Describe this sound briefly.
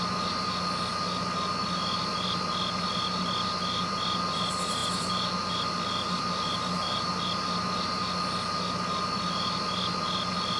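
Insects chirping in a fast, even pulse, over a steady low hum and a thin steady high tone.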